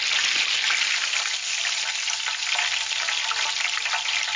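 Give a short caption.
Breaded pork cutlets (donkatsu) deep-frying in hot oil: a steady, even sizzle throughout.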